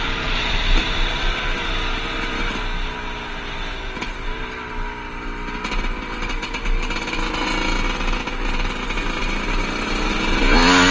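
Two-stroke dirt bike engine riding along, revving up and shifting up through the gears: the pitch climbs and drops back a few times, then settles into a steadier, quieter run. Just before the end it gets louder as the throttle opens again.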